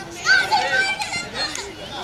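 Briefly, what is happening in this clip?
Young children shouting and calling out while playing football, several high-pitched voices overlapping in short calls.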